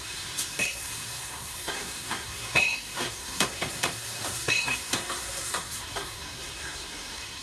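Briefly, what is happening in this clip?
Metal tool knocking on a steel-tube luggage carrier.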